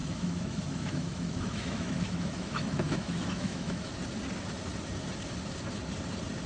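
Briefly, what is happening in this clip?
Restaurant ambience: a steady low hum with scattered light clinks of chopsticks against a rice bowl and tableware.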